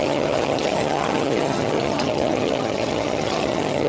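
Water from a hand-held spray nozzle on a hose hissing and splashing as a piece of raw fish is rinsed under it on a wet wooden cutting board. The spray stops near the end.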